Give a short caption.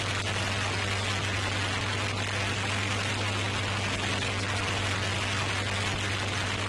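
Propeller aircraft engines drone steadily.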